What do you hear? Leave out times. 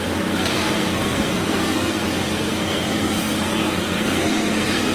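Diesel engines of the concrete pump and ready-mix trucks running in a steady, even low drone.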